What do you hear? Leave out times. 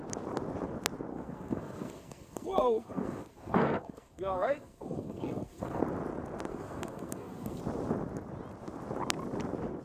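Skis sliding and scraping over snow on a downhill run, a continuous rough hiss mixed with wind on the microphone and scattered sharp clicks.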